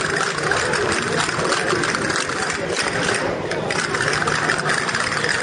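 A dense, continuous clatter of rapid clicks and claps from a crowd of Spanish dancers, with no break in it.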